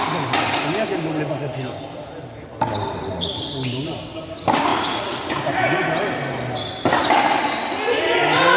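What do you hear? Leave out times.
Frontenis rally: the rubber ball struck by rackets and smacking off the front wall and floor in sharp, irregular hits, each echoing through the large hall. People talk in the background.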